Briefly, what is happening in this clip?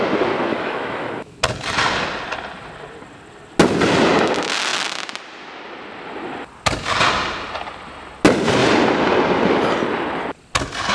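A 24-shot fireworks cake firing its shells.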